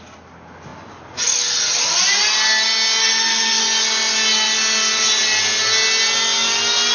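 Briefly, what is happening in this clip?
Handheld electric power saw cutting wooden strips: the motor whines, its pitch sagging and recovering several times as the blade bites into the wood.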